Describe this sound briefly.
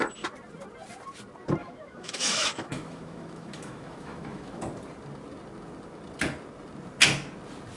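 Glass-panel doors being fitted into a wall cabinet: scattered knocks and clicks, and several brief scraping slides as the panels are set into their track and pushed along.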